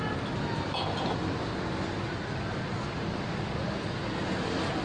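Steady roadside background noise with a single metallic clink about a second in, like a metal utensil knocking against the big aluminium pulao pot.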